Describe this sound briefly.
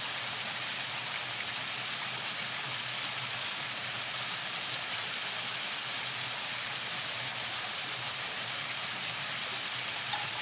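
Small mountain waterfall splashing over rocks.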